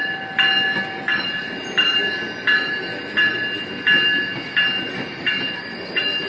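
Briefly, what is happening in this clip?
Amtrak Superliner passenger cars rolling slowly past at close range: a steady rumble of wheels on rail with scattered clicks.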